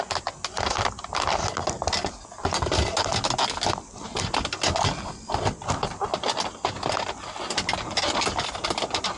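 Handling noise: irregular rustling and clicking close to the microphone, with no steady rhythm.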